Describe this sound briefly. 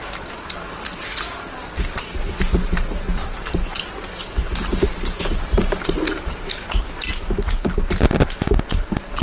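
Two people eating rice and chicken by hand from steel plates: chewing and mouth sounds, with fingers mixing and scraping food against the plates in many small clicks.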